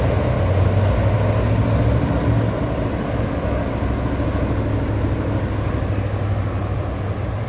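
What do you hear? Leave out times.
Street traffic with a low engine drone.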